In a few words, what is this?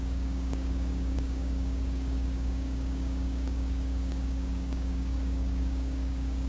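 electrical hum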